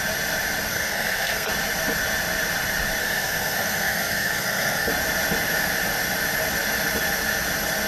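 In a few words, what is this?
camp stove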